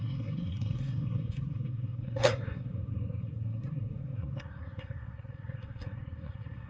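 An engine running steadily at a low idle. A single brief, sharp, loud sound comes about two seconds in, and the engine sound drops in level about two-thirds of the way through.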